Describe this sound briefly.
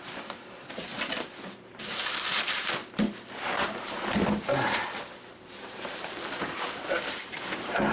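Bubble wrap and plastic sheeting crinkling and rustling as it is pulled and unwound by hand, in irregular spurts with a few sharp snaps.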